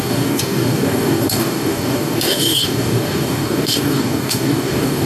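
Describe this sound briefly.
A metal spoon and fork clink and scrape against a ceramic plate several times.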